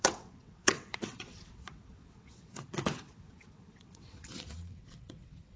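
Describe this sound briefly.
Glossy clear slime being pressed and stretched by hand.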